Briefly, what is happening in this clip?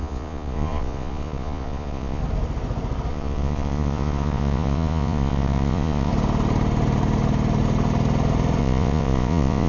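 Royal Enfield Bullet single-cylinder motorcycle engine heard from the riding bike, pulling along the road.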